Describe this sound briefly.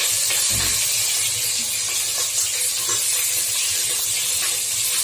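Raw chicken pieces sizzling as they are dropped by hand into hot oil and ghee in a pot, with a few knocks of pieces landing.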